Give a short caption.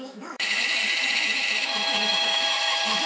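Milling machine spindle drilling a 3 mm hole in a metal part.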